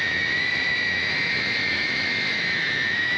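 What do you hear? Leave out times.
FPV drone's brushless motors and propellers, heard from the camera on board: a loud, steady high whine of several close pitches that drift up and down together as the throttle changes.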